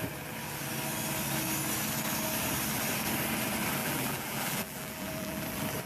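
Kobelco amphibious excavator's diesel engine running steadily under load as the boom and bucket work, with a brief break in the sound about four and a half seconds in.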